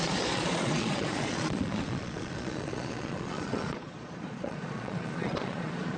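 Aerial firework shells bursting: about five sharp bangs, one every second or two, the loudest about one and a half seconds in.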